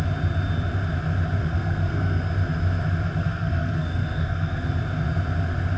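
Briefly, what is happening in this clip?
Steady low rumble of airflow and engine noise inside the flight deck of an Airbus A330-200 on final approach.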